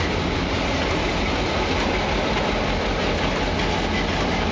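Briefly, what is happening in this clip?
EMD SD9 diesel-electric locomotives, 16-cylinder 567 engines, running as the consist moves slowly past, a steady low drone throughout.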